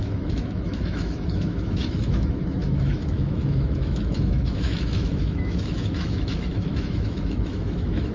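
Steady low rumble of a CAF Urbos 100 tram running along street track, heard from inside the passenger saloon.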